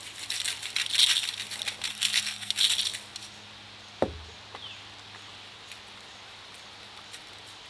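Crackling rustle for about three and a half seconds, then a single short knock with a quickly falling pitch, over a faint steady hum.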